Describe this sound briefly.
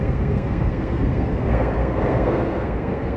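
Commuter train heard from inside the passenger car while running through a tunnel: a steady, loud rumble of wheels and running gear on the rails, swelling a few times.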